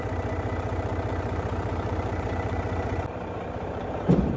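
Volvo semi truck's diesel engine idling steadily. About three and a half seconds in there is a single short thump as the hood is pushed shut and latched.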